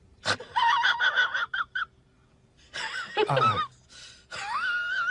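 Husky puppy whining and yelping in short high calls, then one long wavering howl near the end.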